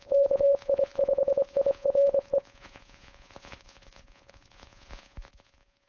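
Morse code beeps: a single steady tone keyed on and off in dots and dashes for about two seconds, over crackling radio static. The static fades away over the following seconds.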